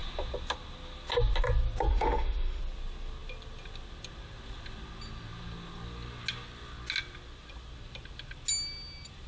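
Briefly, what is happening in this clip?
Scattered clicks and knocks of hand tools and parts being handled on a car engine during reassembly.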